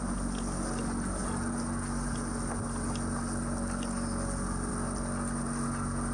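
A boat's motor running steadily, a low even hum that starts abruptly just before the cut into this shot and holds without change.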